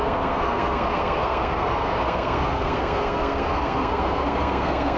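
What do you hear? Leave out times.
Airbus A380 jet engines rumbling as the airliner climbs away after takeoff.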